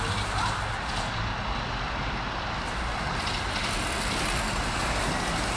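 Coal-fired miniature live-steam locomotive running along a raised ground-level track while pulling a riding car, giving a steady hiss and rumble.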